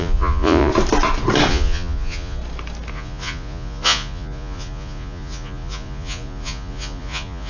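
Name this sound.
screwdriver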